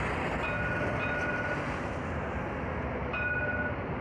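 Marcopolo double-decker coach's engine running as it pulls slowly out of a garage. A high, steady beep-like tone sounds twice in the first half and once more, loudest, near the end.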